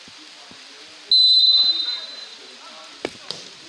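Referee's whistle blown once, a single high-pitched blast about a second in, signalling that the free kick may be taken. About two seconds later the football is kicked, two sharp thuds in quick succession, with players' voices faint in the background.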